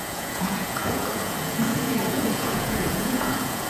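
Hand-cranked influence machine (electrostatic generator) running with a steady, low mechanical sound. It is building up a very high voltage on the capacitor plates.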